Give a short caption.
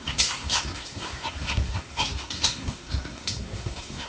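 Repeated knocks and scuffs from a small dog on carpeted stairs, the sharpest just before the sound cuts off.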